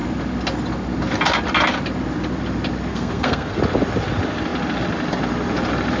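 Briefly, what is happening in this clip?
Kubota mini excavator's diesel engine running steadily while the boom and bucket are worked hydraulically, with a few sharp clanks and knocks.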